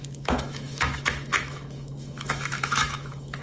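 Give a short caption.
Knife and fork cutting up lettuce in a plastic salad bowl: irregular bursts of crisp crunching and scraping strokes, with clicks of the metal against the bowl. A steady low hum runs underneath.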